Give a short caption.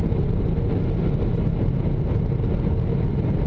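Jet airliner cabin noise during the climb-out after takeoff, heard from a window seat: a steady low rumble from the turbofan engines and the airflow, with a fainter hiss above it.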